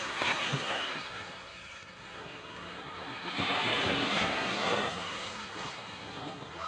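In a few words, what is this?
surf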